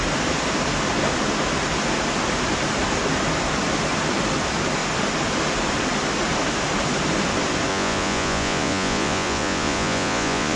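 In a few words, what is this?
noise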